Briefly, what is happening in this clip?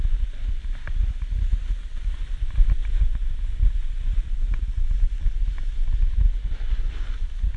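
Wind buffeting the microphone of a pole-held camera, a gusty rumble, over the hiss of a snowboard sliding on packed snow.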